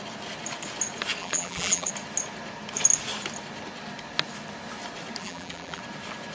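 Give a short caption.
A cat's paws scraping and tapping against a cardboard box as it swipes through a hole in it: a few short scratches and knocks over a steady hiss.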